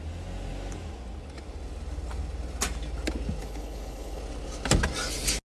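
Car running, heard from inside the cabin as a steady low rumble, with a few sharp knocks about two and a half seconds in and a louder one near the end. The sound then cuts off abruptly.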